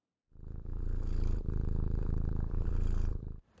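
A 19-year-old domestic cat purring close to a microphone: a steady, low, fine-grained purr that starts about half a second in and stops shortly before the end.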